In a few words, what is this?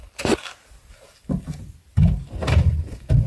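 shovel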